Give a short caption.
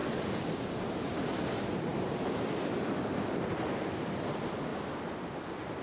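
Ocean surf washing up a sandy beach.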